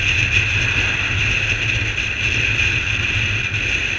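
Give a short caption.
Honda CBR125R motorcycle's single-cylinder engine running steadily under way, mixed with wind rushing past the bike-mounted camera.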